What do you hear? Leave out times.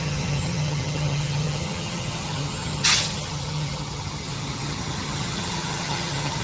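A heavy dump truck's diesel engine runs steadily under load while the hydraulic hoist raises the loaded tipper bed to dump soil.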